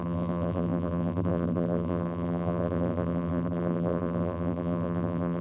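A domestic cat purring steadily, a low continuous rumble close to the microphone.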